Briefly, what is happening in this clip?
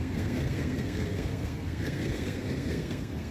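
Freight train of open box wagons rolling past: a steady rumble of wheels on the rails.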